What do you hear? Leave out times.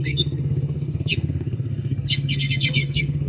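A young white-rumped shama (murai batu), just past its spotted juvenile plumage, sings loudly in bursts of rapid, varied whistled phrases mixed with sharp high notes. There are three main bursts.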